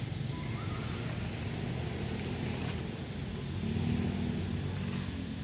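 A steady low rumble of a running motor engine.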